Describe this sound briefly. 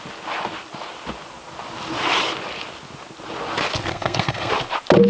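Boots crunching and shuffling on packed snow while heavy logs are handled.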